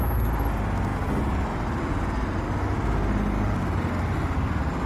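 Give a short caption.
City road traffic going by, a steady low rumble.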